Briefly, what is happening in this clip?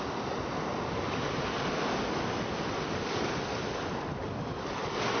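Small lake waves breaking and washing over sand and stones at the shoreline, a steady churning hiss that swells and falls.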